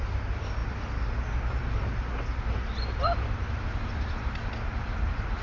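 Steady low outdoor rumble, typical of wind on the microphone in an open paddock, with a brief bird chirp about three seconds in.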